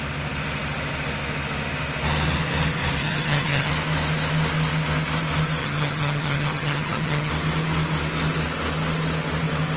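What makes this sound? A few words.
tractor engine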